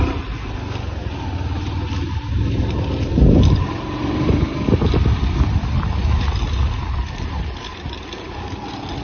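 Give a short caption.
Motorcycle engine running while riding a rough off-road forest trail.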